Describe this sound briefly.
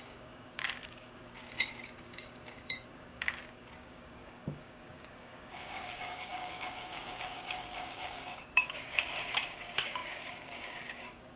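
Small metal charms clinking and rattling against each other and the sides of a glass bowl.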